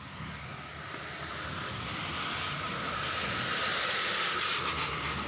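Light single-axle dump truck's diesel engine running as it drives by, growing louder to a peak about three to four seconds in as it passes close, then easing off.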